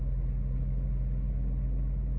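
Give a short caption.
Inside the cabin of a 1999 Jeep Cherokee XJ with its 4.0-litre straight-six pulling up a hill.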